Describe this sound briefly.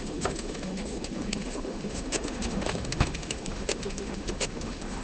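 Eating by hand: irregular small wet clicks and smacks of chewing, with fingers mixing rice on a plate.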